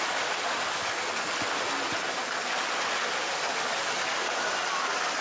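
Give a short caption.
Steady rushing water with splashing in a polar bear's pool as the bear swims and paddles.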